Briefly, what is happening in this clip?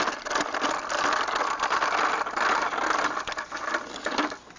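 Hard plastic wheels of a toddler's ride-on toy rolling over a rough concrete driveway.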